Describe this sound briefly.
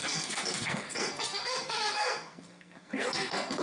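West Highland white terrier puppy growling and thrashing a toy about in irregular bursts, with sharp slaps as the toy smacks against her face.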